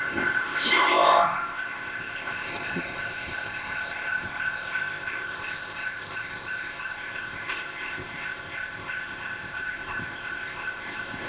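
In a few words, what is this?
level crossing bell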